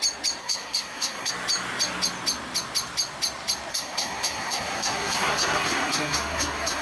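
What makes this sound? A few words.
cat eating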